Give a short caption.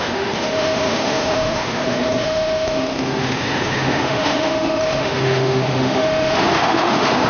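Shark Navigator upright vacuum running with its brush roll pushed over carpet strewn with fine, crunchy dirt: a steady motor hum and airflow hiss. It surges into louder crunchy rattles a few times as grit is sucked up.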